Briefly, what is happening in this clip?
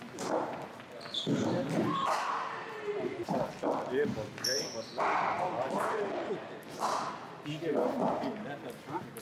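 Cricket balls bouncing on the artificial pitch and striking bats in indoor practice nets.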